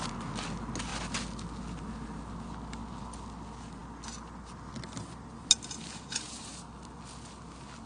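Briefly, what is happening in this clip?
A vehicle passing by.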